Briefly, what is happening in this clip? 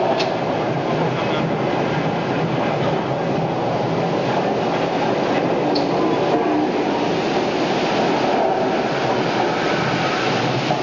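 Steel hot-rolling mill at work: a glowing slab running along the roller table and through the rolls, making a steady rumbling clatter.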